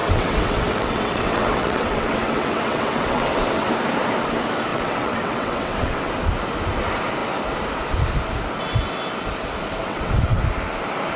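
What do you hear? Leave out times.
Strong wind buffeting the microphone over the steady rush of jet airliner engines.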